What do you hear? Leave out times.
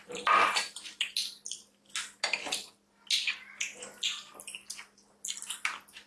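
Close-up eating sounds: wet squelching and smacking as rice and dal are mixed and eaten by hand, with chewing and lip smacks in quick, irregular clicks.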